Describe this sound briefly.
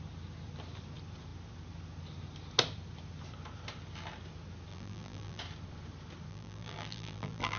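Small clicks and light handling noises from fingers working ribbon-cable connectors and cables on a MacBook Pro logic board.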